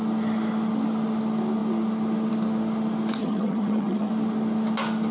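Steady machine hum with a fan-like drone, unbroken throughout. Two sharp metallic clicks break through in the second half.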